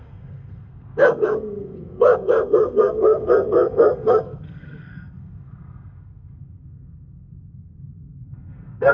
Landscheid, Tandel, Luxemburg - Landscheid. Am Klousterfeld, old yard dog
Beim Gang durch die Ortschaft an einem milden, leicht windigem Sommertag. Der Klang des Bellens eines alten Hofhundes.
Walking through the village on a mild windy summer day. The sound of an old yard dog barking.
7 August 2012, ~15:00